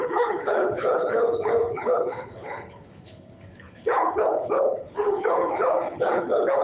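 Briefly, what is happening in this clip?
Shelter dogs in kennel runs barking over and over.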